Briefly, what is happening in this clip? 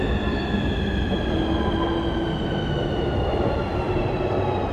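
Keikyu electric trains at a station platform: one train running out while the next pulls in, with a steady rumble of wheels on rail.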